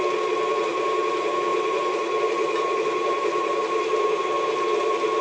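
KitchenAid tilt-head stand mixer running at a steady speed, its beater mixing cake mix and crushed pineapple into cupcake batter: an even motor hum with a constant whine.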